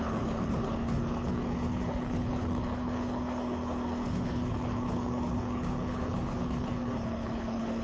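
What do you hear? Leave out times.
CFmoto Terralander 800 ATV's V-twin engine running at a steady cruising speed, heard from the rider's seat with tyre and wind noise.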